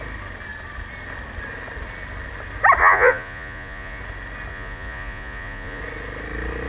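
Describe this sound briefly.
Enduro motorcycle engine running steadily at low speed on a snowy road.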